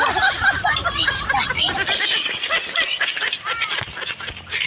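Children's excited voices and laughter as they scramble about in play.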